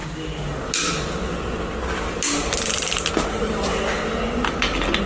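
Ratchet of a torque wrench with an angle gauge, used to angle-tighten engine bolts: two sharp metallic clicks, then a quick run of ratchet clicks lasting about half a second, and a couple of fainter clicks near the end.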